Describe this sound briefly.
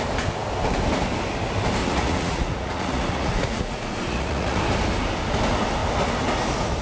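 Freight train of container and swap-body wagons passing at speed.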